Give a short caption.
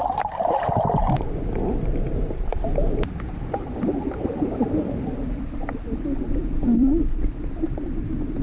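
Water sloshing and gurgling around a waterproof camera as it is dipped in and out of the sea while snorkeling, heard muffled through the housing.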